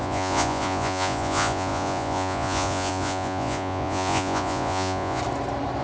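Brown sugar being spread by hand in a disposable aluminium foil pan: a few light clicks and rustles in the first two seconds, over a steady low hum.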